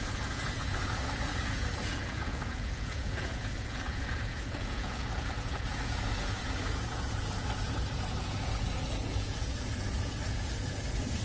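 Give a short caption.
Steady ambient noise of a large indoor hotel atrium: a constant low hum under an even rushing hiss.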